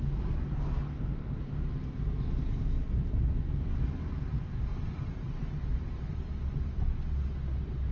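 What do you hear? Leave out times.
Low rumble of road and engine noise heard inside a moving car's cabin.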